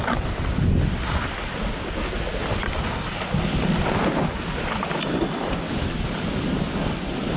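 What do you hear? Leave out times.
Wind buffeting a pole-mounted GoPro's microphone during a downhill ski run, with the steady hiss and scrape of skis on packed snow.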